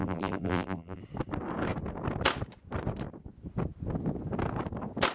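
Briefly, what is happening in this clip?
Pietta 1873 single-action revolver chambered in .357 Magnum firing .38 Special 158-grain lead round-nose rounds.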